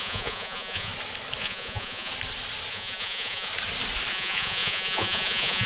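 Steady hiss of a bathtub tap running water into the tub, with a few light knocks and clicks.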